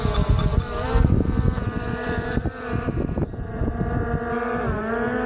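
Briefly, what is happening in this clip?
Skydio 2 quadcopter's propellers whining steadily as it hovers close by, the pitch dipping and recovering a few times, with wind rumbling on the microphone.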